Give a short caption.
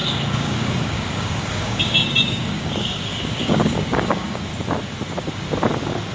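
Busy city road traffic, with vehicles running and passing in a continuous noise.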